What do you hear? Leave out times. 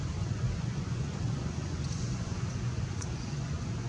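Steady low rumble of motor traffic.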